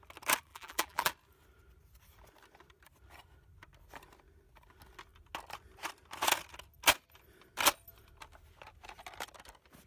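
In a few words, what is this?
toy blaster magazine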